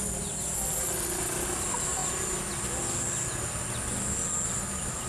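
Insects chirring in a steady high-pitched drone, over a low rumble of outdoor background noise.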